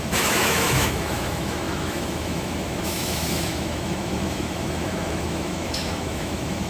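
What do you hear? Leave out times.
Factory floor ambience.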